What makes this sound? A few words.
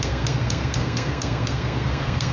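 paintbrush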